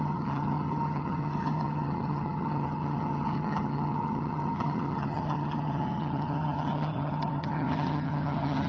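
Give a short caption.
Farmtrac Atom 26 compact tractor's three-cylinder diesel engine running steadily under load while pulling a disc harrow through dry soil, with a steady high whine over the engine note and light clatter from the implement.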